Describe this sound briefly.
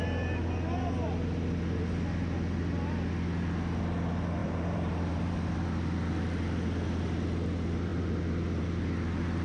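Propeller engine of a small high-wing plane droning steadily, heard inside the cabin. Faint voices can be heard now and then beneath the drone.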